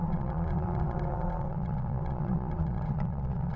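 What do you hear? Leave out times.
1950 Dodge truck race car's engine running hard at speed, loud and steady, with wind and road noise.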